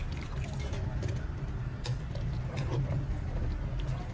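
Wire mesh skimmer lifting blanched kale leaves out of a pan of hot water, with water sloshing and dripping back and a couple of sharp metal taps about two and about three seconds in. A steady low hum runs underneath.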